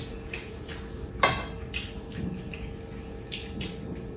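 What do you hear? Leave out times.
Metal spoons clinking and scraping against a large serving plate as rice is scooped, with several sharp clinks.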